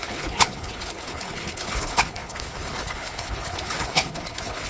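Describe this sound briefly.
1911 International Harvester Famous 6 hp portable gasoline engine running hit-and-miss.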